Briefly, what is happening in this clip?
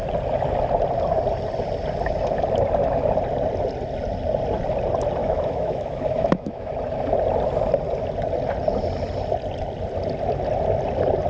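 Steady, muffled underwater rush and bubbling of air escaping from SeaVenture diving helmets.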